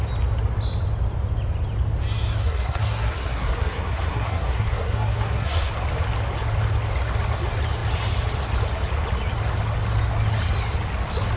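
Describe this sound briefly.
Steady outdoor ambience.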